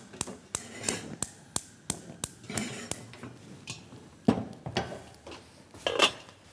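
Gas hob's electric spark igniter clicking about three times a second for some three seconds while a burner is being lit, followed by two louder knocks.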